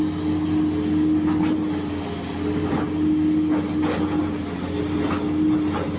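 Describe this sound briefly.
Hitachi crawler excavator's diesel engine running steadily under load while it works, with a steady higher-pitched tone joining the engine drone for stretches and a few short knocks as soil and bucket drop into the dump truck bed.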